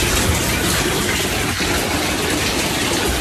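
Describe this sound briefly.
Hot-spring water pouring steadily from a spout into an open-air stone bath, a continuous splashing rush.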